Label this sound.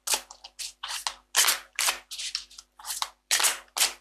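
playing cards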